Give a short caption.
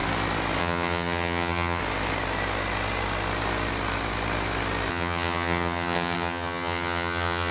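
Paramotor engine and propeller running steadily in flight.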